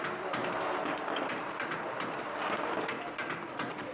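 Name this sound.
capping machine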